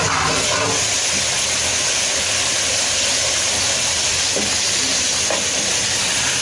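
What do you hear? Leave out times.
Chicken pieces sizzling steadily in hot oil in a metal pot while being stirred with a spatula, the sizzle already settling down from its first burst.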